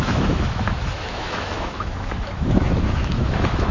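Wind buffeting the microphone: a continuous, uneven low rumble.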